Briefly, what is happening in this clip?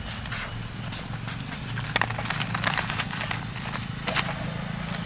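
Pen writing on paper: a run of short, faint scratchy strokes as boxes and arrows are drawn, over a low steady hum.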